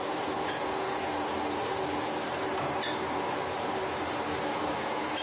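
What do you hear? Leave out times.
Steady rushing hiss throughout, with a handful of brief, high chirps from small parrots.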